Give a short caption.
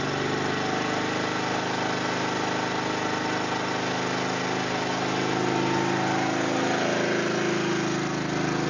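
Chicago Electric 7 hp overhead-valve generator engine running steadily with no load, fuelled on pure hydrogen at a low flow rate; its speed drifts slightly a few times.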